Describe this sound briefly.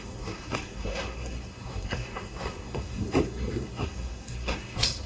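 A person biting and chewing a slice of spinach and cheese pizza: faint, irregular wet mouth clicks and small crackles of crust.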